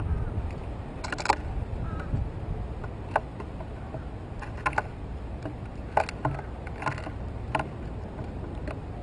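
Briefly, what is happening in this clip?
Male painted buntings pecking seed off a wooden platform feeder close to the microphone: about a dozen sharp taps and clicks at irregular intervals, over a low steady rumble.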